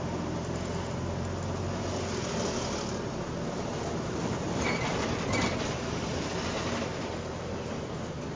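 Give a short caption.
Interior noise of a Wright-bodied Volvo double-decker bus: the diesel engine's steady low drone and running noise.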